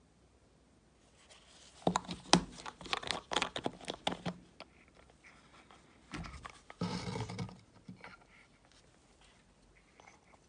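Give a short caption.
Gloved hands handling a plastic bottle of soldering flux and its brush-in-cap applicator: clicks, knocks and rustling. There is a dense cluster of clicks early on.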